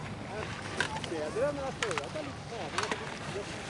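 Several people talking near the camera, voices overlapping, over a steady outdoor rumble, with a few sharp clicks.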